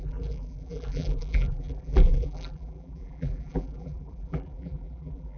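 Silicone spatula scraping thick, buttery cake dough out of a plastic chopper bowl: soft squishing and scraping with a few light clicks, and one dull knock about two seconds in.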